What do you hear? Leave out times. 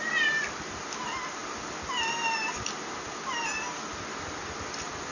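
Domestic cat meowing several times: short calls.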